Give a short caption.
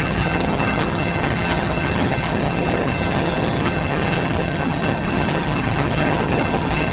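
Freight train of open-top hopper cars rolling through a level crossing: a steady clatter and rumble of steel wheels over the rail joints and crossing. A thin steady high tone runs above the rumble.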